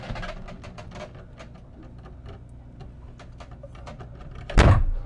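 A hinged wooden step hatch being lowered shut, with scattered knocks and clicks of handling on wood. About four and a half seconds in comes a single loud thump.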